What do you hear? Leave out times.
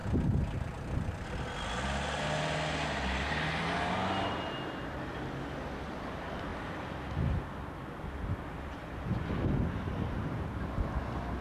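Street traffic.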